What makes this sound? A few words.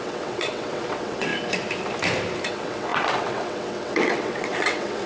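cable handling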